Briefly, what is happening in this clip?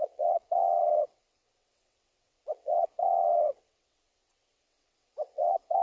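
Spotted dove cooing.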